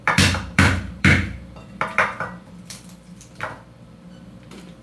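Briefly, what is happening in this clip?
Pestle pounding in a mortar, crushing seasoning for chicken.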